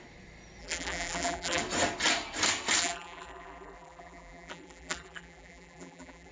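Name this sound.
impact driver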